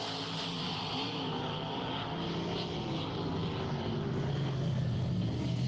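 Several dirt-track race car engines running at racing speed as the cars lap the track. The pitch rises and falls as they accelerate and lift through the turns.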